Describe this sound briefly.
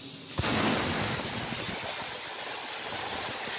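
Everlast Power Plasma 82i plasma cutter on a CNC table cutting half-inch steel plate.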